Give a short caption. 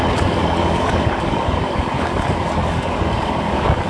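Motorbike riding along a road.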